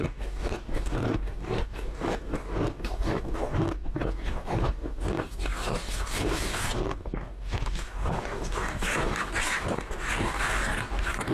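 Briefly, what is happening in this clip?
Shaved ice being crunched and chewed, a dense, continuous run of crisp crunches and crackles. Loose ice grains rustle as they are scooped from the tub.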